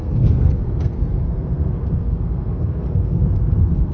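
Steady low road and engine rumble heard from inside a moving car's cabin in city traffic.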